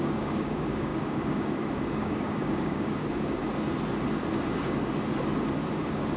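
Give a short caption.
Steady loud rumble and hiss of a fire hose stream dousing a burning car and sending up steam, over the steady drone of a running engine.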